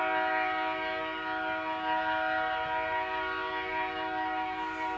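Diesel locomotive air horn sounding one long chord blast of several notes, starting abruptly and cut off near the end, as the locomotive approaches a grade crossing.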